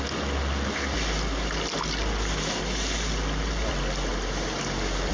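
Wind buffeting the microphone in low gusts, over light splashing of a small hooked fish thrashing at the pond's surface as it is drawn to the bank.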